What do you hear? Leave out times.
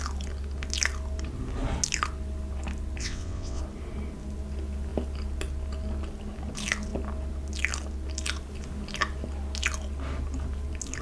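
Close-up chewing of soft whipped-cream cake: wet, sticky mouth clicks and smacks coming irregularly, over a steady low hum.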